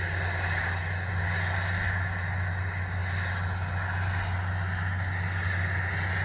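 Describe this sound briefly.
John Deere 9RT 520 track tractor's diesel engine running at a steady pitch under load while pulling a chisel plow.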